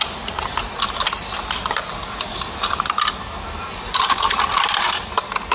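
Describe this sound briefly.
Small hard plastic toy pieces clicking and clattering irregularly as a toddler handles and drops them.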